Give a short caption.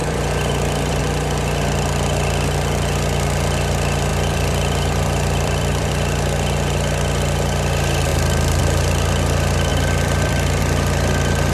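Engine of an old Vermeer stump grinder running steadily.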